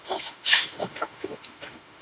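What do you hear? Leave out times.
A hardcover picture book being handled close to the microphone.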